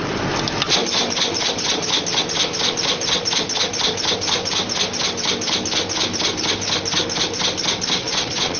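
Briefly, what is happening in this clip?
Water spraying.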